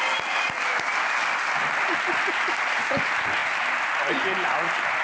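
Studio audience applauding steadily, with a few voices mixed in; the applause dies away near the end.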